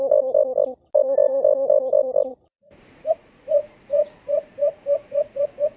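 Recorded dove calls played back as a bird-catcher's lure. First comes a fast, even run of low hooting notes that cuts off about two and a half seconds in. After a short break, a hissier recording follows: short rising coos that speed up, in the accelerating pattern of the alimukon, the white-eared brown dove.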